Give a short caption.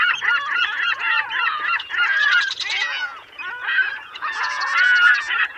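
A flock of birds calling over one another, many short bending calls at once.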